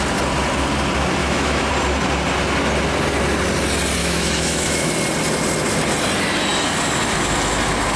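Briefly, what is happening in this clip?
Heavy diesel trucks and container tractor-trailers passing on a busy road.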